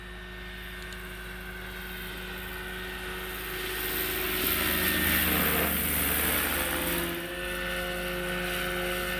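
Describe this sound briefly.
Roban Bo-105 Superscale 800 electric RC scale helicopter flying, with a steady whine from its Hacker electric motor, drivetrain and rotors.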